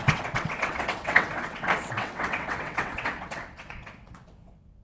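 Audience applauding, the clapping fading out about four seconds in.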